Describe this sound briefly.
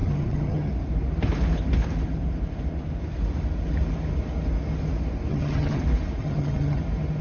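Scania L94UB Wright Solar single-decker bus under way, its five-cylinder diesel running with a steady low hum heard from inside the saloon.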